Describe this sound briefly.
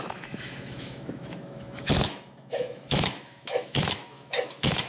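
King Arms TWS 9mm gas blowback airsoft rifle firing single shots in semi-auto, each a sharp crack of the gas-driven bolt cycling.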